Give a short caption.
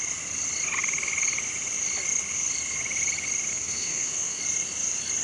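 Night chorus of frogs calling in short, evenly repeated notes over a steady high-pitched insect drone.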